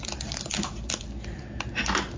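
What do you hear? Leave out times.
Foil Pokémon booster pack wrapper crinkling and tearing in short irregular bursts as it is worked open by hand with some difficulty.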